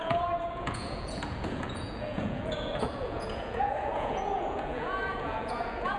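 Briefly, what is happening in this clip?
Basketball dribbled on a hardwood gym floor during live game play, the bounces echoing in the gym, under a steady wash of voices from players and spectators.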